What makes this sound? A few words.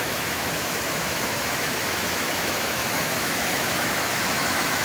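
stream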